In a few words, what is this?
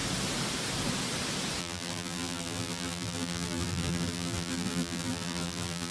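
rain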